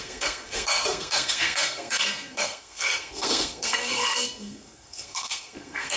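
A metal spoon scraping and clinking against a metal bowl while food is scooped up, in short irregular strokes about three a second, with a brief pause a little past the middle.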